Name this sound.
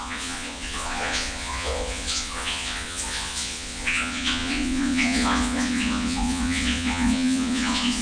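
octopus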